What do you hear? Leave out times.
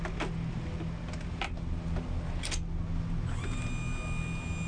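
Steady hum of an idling vehicle engine, with a run of sharp metal clicks and clanks as a gurney is wheeled and loaded into a van.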